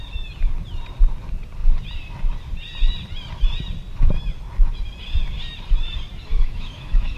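Birds chirping and calling in short, repeated phrases, over low footstep thuds about twice a second from someone walking with the camera. A few sharp clicks come near the end and are the loudest sounds.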